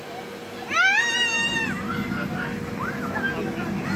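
A single long, high-pitched cry about a second in: it rises at the start, is held level for about a second, then drops away.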